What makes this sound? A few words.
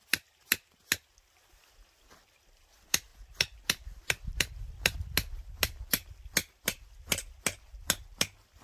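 tool striking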